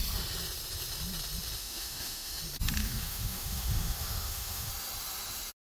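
Aerosol spray-paint can spraying paint onto the water in a bucket: a steady hiss in two long sprays with a short break about halfway, over a low rumble. It cuts off abruptly near the end.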